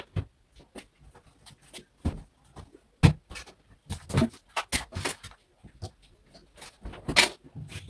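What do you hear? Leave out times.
Household cleaning and tidying sounds: scattered knocks, clicks and rubbing as things on a bed and nightstand are handled and set down.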